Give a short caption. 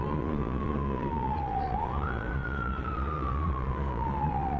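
A siren wailing in uneven sweeps, each rising quickly and falling slowly, over the low steady roar of an airliner's jet engines.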